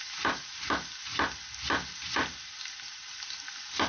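Kitchen knife chopping cabbage on a cutting board: six sharp chops about half a second apart, a pause, then two more near the end, over a steady sizzle of vegetables frying.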